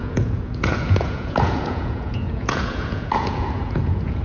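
Pickleball rally: sharp plastic pops of paddles striking the ball and the ball bouncing on a hardwood gym floor. The hits come irregularly, about eight of them, with the loudest about one and a half seconds in and again after about three seconds. Each pop has a short ring and echoes in the large hall.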